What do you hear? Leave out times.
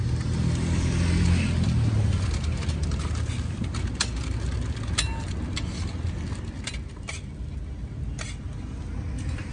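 Burger-stall cooking sounds: a metal spatula scraping and tapping on a flat-top griddle where an egg-wrapped burger sizzles, and paper rustling as burgers are assembled and wrapped.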